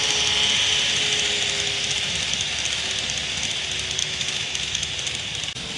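KATO N-gauge 683 series Thunderbird model train running along its track: a steady hiss of wheels on rails over a faint motor hum. It is loudest about half a second in and fades as the train moves away.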